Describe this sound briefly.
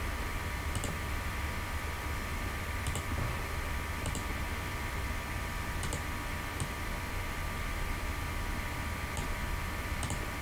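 Computer mouse clicking, about eight single clicks at irregular intervals, over a steady electrical hum.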